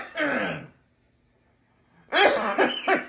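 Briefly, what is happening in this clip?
A person coughing in two bouts.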